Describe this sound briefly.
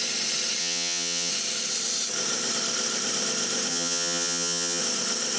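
Small benchtop belt sharpener running steadily, its motor humming under the hiss of the belt.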